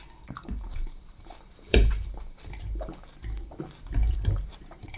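Gulps of lemonade being swallowed, a series of soft low thuds, with one sharp click about two seconds in.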